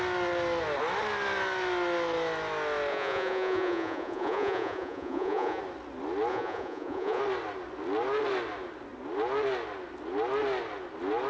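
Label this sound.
racing car engine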